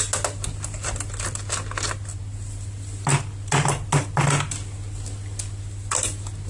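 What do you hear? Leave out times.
Small screwdriver clicking and scraping on the screws of a Dell Latitude E6320 laptop's plastic base cover as they are undone, giving scattered sharp clicks and taps, some in quick clusters. A steady low hum sits underneath.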